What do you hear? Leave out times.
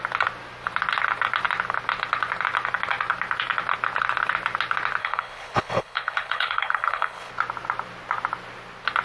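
Typing on a lubed TX66 custom mechanical keyboard: fast, continuous keystrokes with a few brief pauses.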